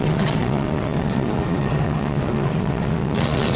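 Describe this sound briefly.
Steady rush of water in a kitchen.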